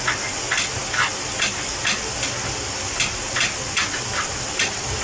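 Shrimp and vegetables in a thick sauce simmering in a frying pan: bubbles popping in sharp little clicks, two or three a second, over a faint steady hiss.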